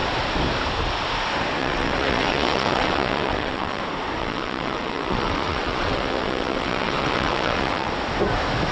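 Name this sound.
sea waves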